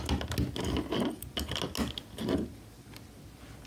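Plastic LEGO bricks being handled and pressed together: a run of light clicks and taps that dies away less than three seconds in.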